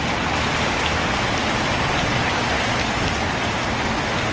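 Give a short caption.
Steady rain falling on a city street and pavement, with cars driving through the wet road beneath it.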